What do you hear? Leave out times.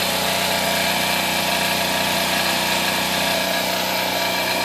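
Generac GP3300 portable generator's single-cylinder engine running at a steady speed, heard from a distance.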